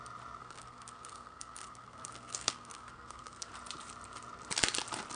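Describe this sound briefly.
Plastic shrink wrap on a disc case being picked at and torn open, with scattered crackles and small tears.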